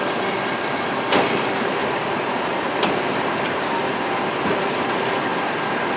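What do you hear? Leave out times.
Forge shop noise while spades are forged: a steady hum of machinery with irregular sharp metal clanks, about a dozen, as hot steel spade blanks are handled and worked.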